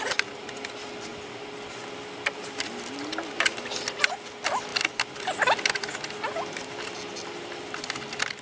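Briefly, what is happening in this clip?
Irregular clicks, taps and light clatter of hand tools and parts being worked in a car's engine bay.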